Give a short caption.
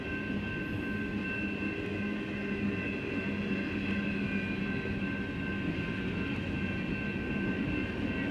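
Double-stack intermodal container cars of a BNSF freight train rolling past: a steady rumble of steel wheels on the rails.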